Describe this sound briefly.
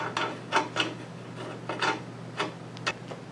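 Irregular light clicks and taps of metal parts being handled as an aluminium fence rail and its hardware are fitted to a bandsaw's metal table, over a faint steady low hum.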